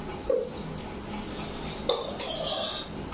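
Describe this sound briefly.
Fingers mixing rice and curry on a stainless steel plate, with the food squishing and fingertips scraping and lightly tapping the metal, along with chewing sounds.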